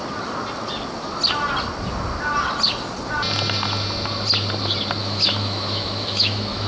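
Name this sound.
bird wings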